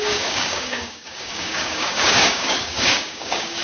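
Fabric carry bag of a folded camping chair rustling as it is handled, with two louder swishes in the second half.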